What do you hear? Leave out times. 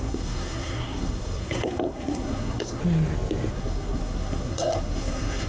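Plastic spoon scraping and knocking inside a stainless steel pot as hard-boiled eggs are scooped out of the water, with a few separate clinks and knocks spread through. A steady low hum runs underneath.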